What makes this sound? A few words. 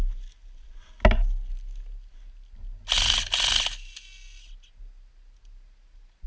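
airsoft gun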